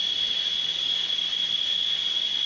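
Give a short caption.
Steady, high-pitched insect chorus: one unbroken shrill tone over a faint hiss.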